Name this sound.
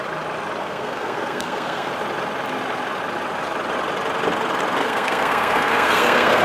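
background noise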